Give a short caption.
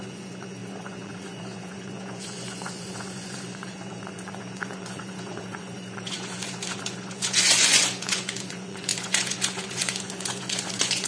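A pot of broth with mussels and shrimp at a rolling boil, bubbling steadily over a steady low hum.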